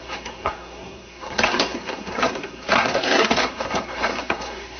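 Stiff paper setting cards for a card-type tube tester being leafed through by hand. A few light flicks come first, then a stretch of quick papery rustling and shuffling from about one and a half seconds in until near the end.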